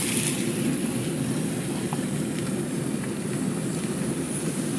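Steady tyre and engine noise heard inside a moving car's cabin.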